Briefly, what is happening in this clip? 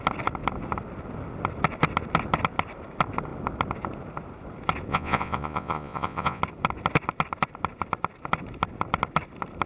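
Mongoose full-suspension mountain bike rattling over a bumpy grass and dirt trail: a dense, irregular clatter of sharp clicks and knocks over a steady rush of wind and tyre noise, loud on the bike-mounted camera.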